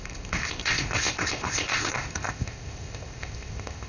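Tarot cards being shuffled: a quick, uneven patter of light card clicks starting about half a second in and lasting about two seconds.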